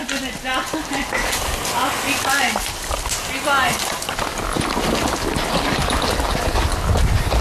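Horses' hooves clip-clopping irregularly on a dirt forest trail as several horses walk past, with faint voices under the steps.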